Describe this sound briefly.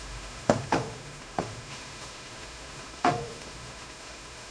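Diced pork belly, garlic, onion and tomato sizzling steadily in a nonstick pan.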